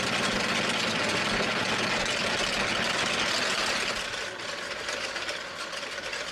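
Hand-spun brass prayer wheels turning on their spindles, a fast rattling mechanical clatter that fades out over the last few seconds.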